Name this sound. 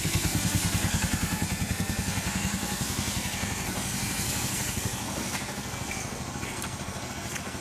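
vehicle engine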